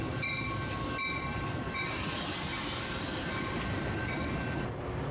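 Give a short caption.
Metra push-pull commuter train arriving at a station cab car first, its rumble building as it draws in.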